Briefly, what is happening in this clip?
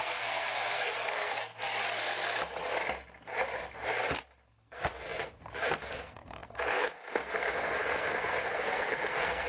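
Toy remote-control car's small electric motor and gears running as it drives over a concrete floor. It stops and starts many times, with short pauses between runs.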